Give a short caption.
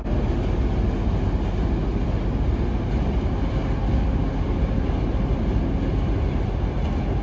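Steady low rumble of the ferry Tachibana Maru's engines, heard from close by, with no distinct tones.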